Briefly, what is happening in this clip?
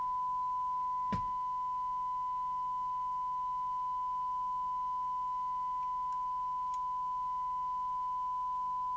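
The Magpie Autoscan 5000 CB radio's loudspeaker plays a steady 1 kHz test tone.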